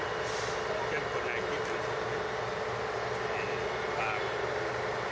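Steady drone of a running vehicle engine, with indistinct voices talking in the background.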